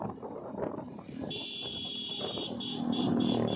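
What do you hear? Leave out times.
Vehicle horn sounding over road noise on a wet road: a long blast.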